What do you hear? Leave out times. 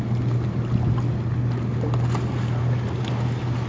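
Motorboat engine running steadily, a low even hum, with wind noise on the microphone.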